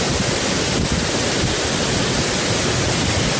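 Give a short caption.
Waterfall pouring over a rock ledge into a plunge pool: a steady, loud rush of falling water.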